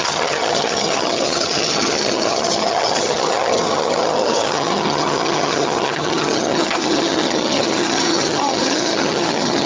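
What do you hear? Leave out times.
Skateboard knocks and clacks.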